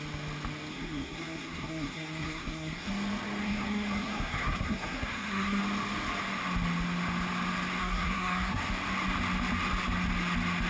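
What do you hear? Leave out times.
Jet ski engine running under way, with water spray and wind rushing past.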